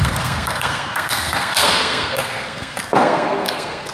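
Table tennis ball clicking in quick succession off rackets and the table during a rally, with a louder knock about three seconds in as the point ends.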